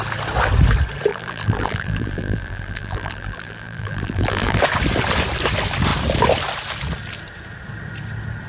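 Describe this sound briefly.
German shorthaired pointer wading through shallow pond water, splashing in two spells of short strokes.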